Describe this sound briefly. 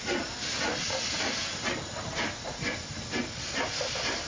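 LMS Royal Scot class 4-6-0 No. 46115 Scots Guardsman, a three-cylinder steam locomotive, passing under steam.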